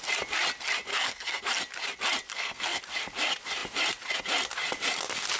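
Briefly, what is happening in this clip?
Hand saw cutting through a fallen wooden branch.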